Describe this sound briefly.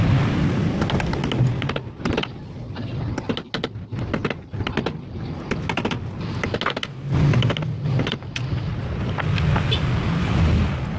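Irregular sharp clicks and taps of steel clothes-hanger wire being handled and cut with end-cutting pliers against a small block of wood, over a low background rumble.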